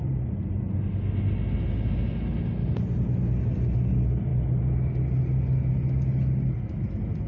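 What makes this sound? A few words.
bus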